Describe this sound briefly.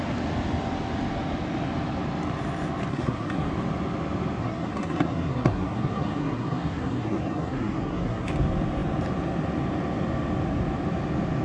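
2022 Ford F-150 Lightning electric pickup driving: steady road and tyre noise with a faint steady whine and a few small knocks, with no engine sound.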